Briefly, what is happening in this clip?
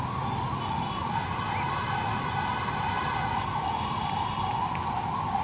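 A steady warbling tone, like a distant siren, runs throughout.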